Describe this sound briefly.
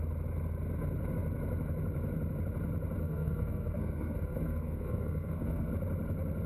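Motorcycle engine running steadily while riding, with wind noise on the mounted camera.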